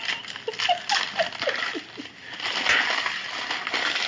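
Plastic wrap crinkling and crackling as it is peeled off a sticky gummy candy pizza, with one sharp, louder crackle about three seconds in.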